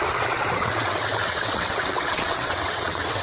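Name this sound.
stream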